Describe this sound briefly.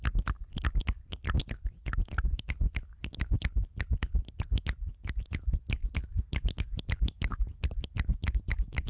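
Close-miked wet mouth sounds and licking right on a handheld recorder's microphones: rapid clicks, smacks and slurps with a deep thud of breath and contact underneath.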